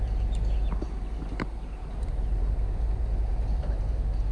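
Steady low rumble of wind buffeting the microphone, with a few light clicks in the first two seconds as a spinning reel is handled and wound.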